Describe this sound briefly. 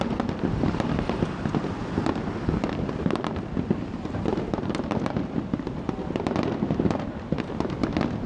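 Aerial firework shells bursting in rapid volleys of sharp bangs and crackles.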